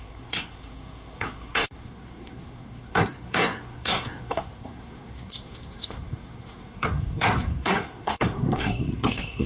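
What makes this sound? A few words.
cleaver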